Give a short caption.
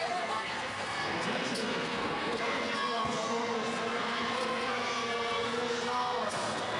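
Busy indoor volleyball hall ambience: a steady babble of many players' and spectators' voices, with repeated sharp smacks of volleyballs being played and bouncing on the courts.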